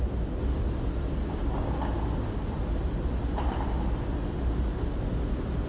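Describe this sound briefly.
Steady low hum of room noise with a few faint knocks.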